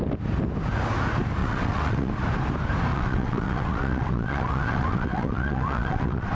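Emergency-vehicle siren yelping in quick rising sweeps, about two a second, loudest a little past halfway, over a steady low rumble of traffic and wind on the microphone.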